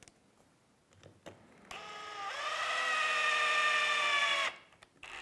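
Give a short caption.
Drill-driver driving a wood screw into a pine block.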